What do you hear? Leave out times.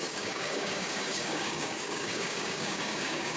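Freight train of steel gondola cars rolling past: a loud, steady rolling noise of wheels on rail, with occasional clacks as the cars' wheel sets go by.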